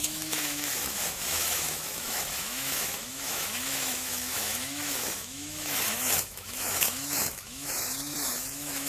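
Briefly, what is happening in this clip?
Laxton battery-powered grass trimmer cutting grass.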